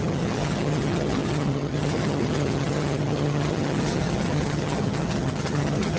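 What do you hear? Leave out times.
Massed Holy Week drumming (tamborrada): hundreds of drums beaten together at close range. A dense, continuous din of drumbeats with no single beat standing out.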